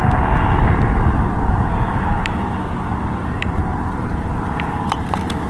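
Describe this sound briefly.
Paramotor engine and propeller running as the paramotor flies away from the microphone, its drone slowly fading. Wind rumbles on the microphone underneath.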